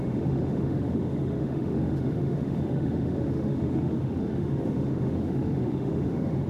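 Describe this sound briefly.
Steady cabin noise inside a Boeing 737-800 in flight: the CFM56-7B jet engines' drone and the rush of air over the fuselage, an even low hum with a few faint steady tones above it.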